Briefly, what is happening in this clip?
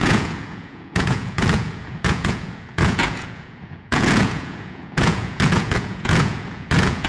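Aerial fireworks display.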